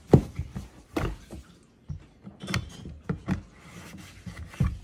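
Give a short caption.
Irregular taps and thumps on a cardboard cat house, as a hand pokes at its window and a cat bats at the hand from inside.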